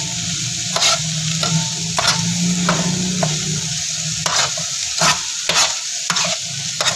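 Spatula scraping and knocking against a wide frying pan as it stirs egg, onion, tomato and green chilli frying in oil. The strokes come about once or twice a second, unevenly, over a steady sizzle.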